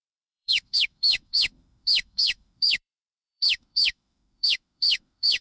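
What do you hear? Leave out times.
Chicks peeping.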